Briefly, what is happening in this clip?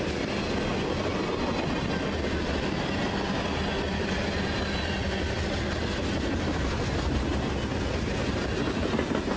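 Freight cars of a passing CSX freight train rolling by at close range: steel wheels clicking over the rail joints over a steady rumble.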